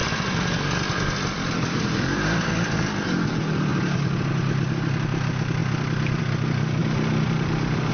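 Snowmobile engine running at a steady speed while riding across the lake ice, a loud continuous drone that picks up slightly about two and a half seconds in.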